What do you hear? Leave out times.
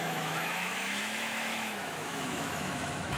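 Lifted off-road 4x4's engine revving under load as it claws up a steep muddy bank on mud tyres.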